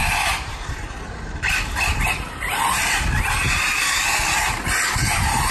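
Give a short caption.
Arrma Typhon radio-controlled car running on tarmac, its electric motor whining and tyres hissing in uneven surges as it speeds up and slows. A strong, uneven low rumble runs underneath.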